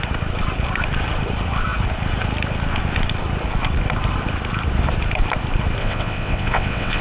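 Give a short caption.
Four-person racing canoe being paddled hard: a steady low rushing of water and wind.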